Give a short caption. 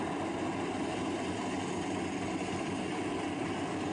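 FMWorld WD102 Pro rice combine harvester running steadily under load as it harvests rice: an even, unbroken engine and machinery sound.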